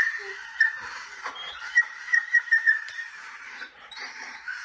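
A dog whining in high, squeaky cries while play-biting a person's hand, with a quick run of short squeaks in the middle.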